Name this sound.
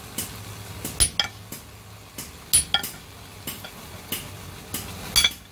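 hammer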